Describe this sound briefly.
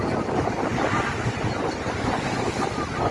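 Wind rushing over the microphone with road noise from a moving vehicle: a steady, rough rushing sound that does not let up.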